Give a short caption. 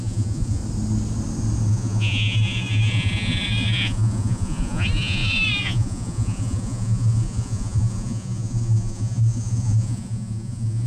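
Black stray cat giving three short meows while being stroked, spread out over the stretch, over a steady low rumble.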